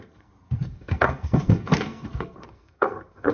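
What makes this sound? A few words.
footsteps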